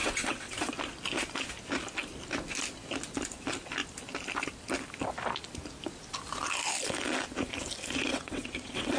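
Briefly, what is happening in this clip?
Close-miked eating sounds: a person biting and chewing crisp food.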